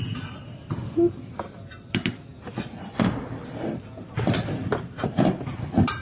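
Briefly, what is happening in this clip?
Irregular clicks, knocks and clinks of hands handling tools and parts, with the rubbing of a phone being moved about.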